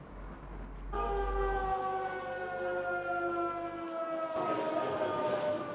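The S.M.I. factory's air-raid siren sounding, a chord of several tones that starts abruptly about a second in and slides slowly down in pitch.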